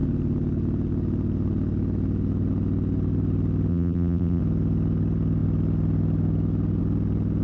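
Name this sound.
motorcycle engine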